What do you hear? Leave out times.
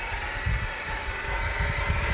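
Electric motor and gear whine of a Traxxas TRX-4 Sport 1/10-scale RC crawler, growing louder as the truck drives close, with wind buffeting the microphone.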